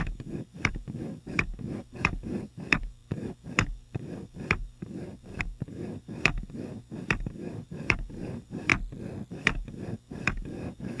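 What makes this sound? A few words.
wheel model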